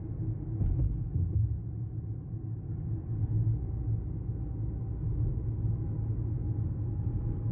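Steady low rumble of a car driving on the road, with a faint knock about half a second in and another near the end.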